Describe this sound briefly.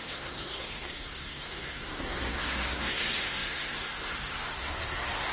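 Traffic hissing on a wet city road in the rain, tyres swishing over wet pavement.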